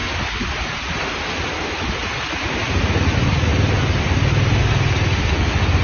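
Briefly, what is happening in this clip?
Severe thunderstorm squall: a dense, steady hiss of wind-driven heavy rain.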